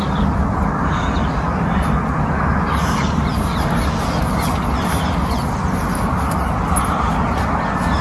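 Birds calling over a steady low outdoor rumble.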